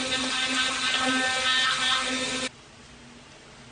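Vanity Planet electric toothbrush buzzing in the mouth during brushing, a steady hum with a wet scrubbing sound. It stops suddenly about two-thirds of the way in, leaving faint room tone.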